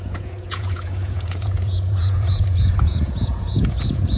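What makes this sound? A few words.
water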